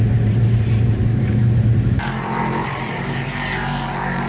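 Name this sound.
race car engine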